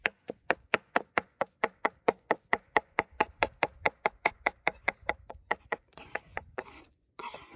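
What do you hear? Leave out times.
Chef's knife rapidly chopping ripe tomatoes on a wooden cutting board.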